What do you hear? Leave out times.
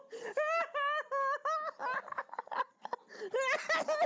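High-pitched laughter while someone is tickled.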